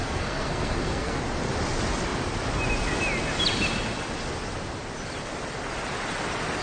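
Steady rushing wind noise, heaviest in the low end like wind buffeting a microphone, with a few brief high chirps about two and a half to three and a half seconds in. It cuts off abruptly at the end.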